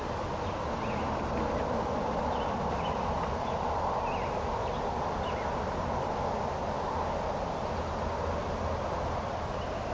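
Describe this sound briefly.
Outdoor ambience: small birds chirping in short, quick notes over a steady background hiss.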